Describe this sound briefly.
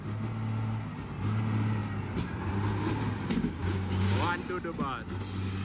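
Heavy diesel truck engines running at low speed as tractor-trailers work slowly round a tight bend.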